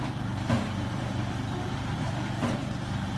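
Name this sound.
small engine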